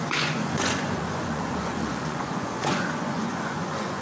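Three short, sharp knocks: two close together in the first second, a third near three seconds in.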